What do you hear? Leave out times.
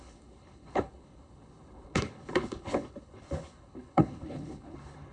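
Plastic courier mailer bags crinkling and tearing as parcels are unwrapped, with scattered sharp clicks and knocks from items being handled.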